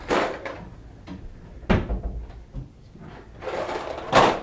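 Kitchen cupboard and microwave doors being opened and shut while a cardboard box of dry pasta is handled. There is a sharp knock about two seconds in, and a louder short rattling rush near the end.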